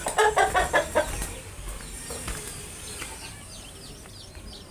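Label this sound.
chicken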